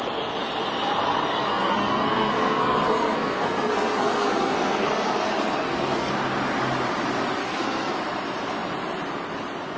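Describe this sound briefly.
Diesel engine of a double-decker bus running as it passes close by and pulls away, over steady street-traffic noise.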